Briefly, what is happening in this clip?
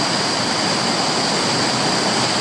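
Water spilling over a concrete river weir: a steady rushing.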